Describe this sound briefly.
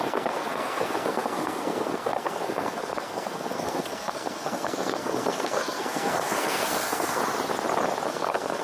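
Wind rushing and crackling over the microphone of a camera on a moving road bike, mixed with tyre and road noise at riding speed.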